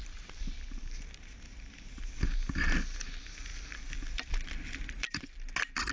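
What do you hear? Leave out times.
Snowboard sliding and carving through deep powder snow with a steady hiss, and wind rumbling on the camera microphone. A few sharp knocks stand out.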